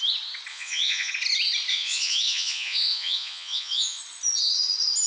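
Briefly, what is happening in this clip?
Birds chirping in a quiet, busy chorus of short, quickly repeated calls.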